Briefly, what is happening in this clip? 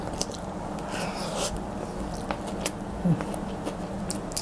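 Close-up eating sounds: a person biting and chewing crispy fried fish and raw green vegetables, with many short sharp crunches and mouth clicks at an uneven pace, over a steady low hum.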